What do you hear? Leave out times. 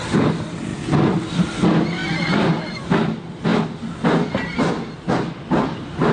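Steam-hauled train passing slowly.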